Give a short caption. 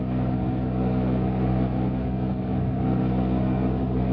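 BMW F800GT parallel-twin engine and exhaust at a steady cruise on the road, engine speed holding almost constant.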